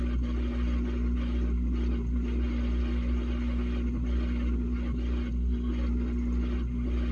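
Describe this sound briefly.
Washing machine running, heard from a camera inside the drum among the clothes: a loud, steady motor-and-drum hum with a constant low tone and a wash of noise above it.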